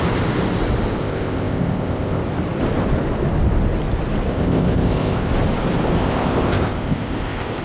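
Surf washing onto a sand and rock shore, with wind noise on the microphone.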